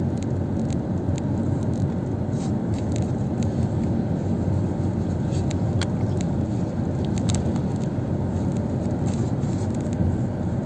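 Steady low engine and road rumble heard from inside a moving bus, with a few faint clicks and rattles.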